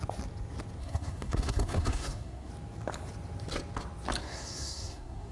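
Handling noise: a scatter of small clicks and light knocks, with a short rustle about four and a half seconds in, as a dust mask is fitted and handled by gloved hands.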